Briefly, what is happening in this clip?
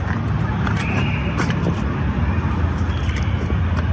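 A long knife cutting into jackfruit gives a few sharp clicks and knocks over a steady low background rumble. Faint short high-pitched calls come and go throughout.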